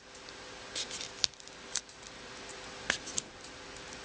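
Fingernails picking at packing tape on a plastic card sleeve: faint, scattered crackles and sharp ticks, a few per second, from the tape and stiff plastic.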